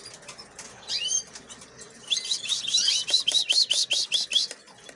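Canaries chirping: one chirp about a second in, then a quick run of short, repeated high chirps, about five a second, lasting a couple of seconds.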